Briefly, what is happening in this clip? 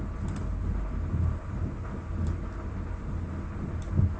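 Steady low hum and rumble of room or microphone noise.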